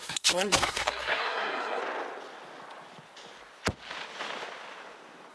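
A comet aerial firework shell is fired from its mortar tube with a sharp bang just under half a second in, and bursts in the air with a single sharp report about three seconds later.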